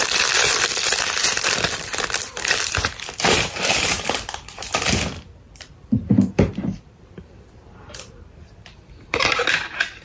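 Clear plastic packaging bag crinkling as a phone case is unwrapped, continuous for about five and a half seconds. Then it goes quieter, with a few soft knocks and a short rustle near the end as the case is handled and fitted onto a phone.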